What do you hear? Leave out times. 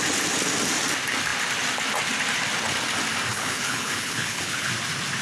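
Plarail Advance toy trains and N gauge model trains running on their tracks.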